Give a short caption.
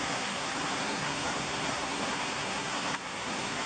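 Steady rush of a river's whitewater cascade pouring over smooth rock.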